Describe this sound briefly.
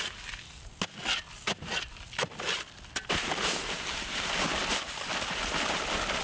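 An AC arc welder stick-welding a steel post to a scrap steel plate.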